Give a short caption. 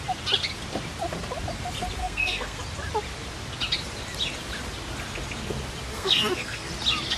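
Young Silkie chickens, two to three months old, calling: many short high peeps and chirps scattered throughout, with a few lower clucks among them.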